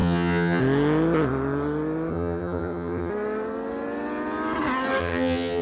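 Kawasaki Versys 650 parallel-twin engine accelerating hard through the gears in a drag run, its pitch climbing steadily, with an upshift just after the start and another near one and a half seconds in. Near the end a second motorcycle is heard going by.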